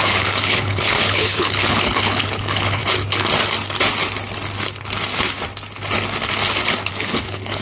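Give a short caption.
Plastic postal mailer bag crinkling and rustling as it is handled and turned over by hand, in dense irregular crackles, over a steady low hum.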